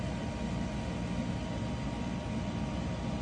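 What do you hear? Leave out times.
BLACK+DECKER 12,000 BTU portable air conditioner running: a steady, even hum with a faint steady whine above it.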